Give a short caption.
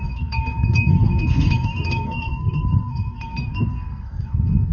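Metal wind chimes ringing in the breeze, with several long, overlapping tones that shift slightly in pitch. Underneath is a louder low rumble of wind on the microphone.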